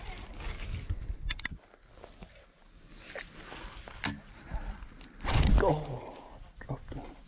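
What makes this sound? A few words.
water splash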